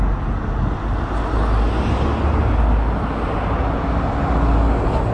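Road traffic: cars and other vehicles passing on a multi-lane road, a steady rumble.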